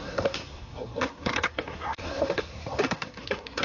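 Skateboard rolling on concrete, its wheels giving a steady rumble, with a string of sharp clacks from the board and trucks hitting the ground. A short shout of "oh" comes about a second in.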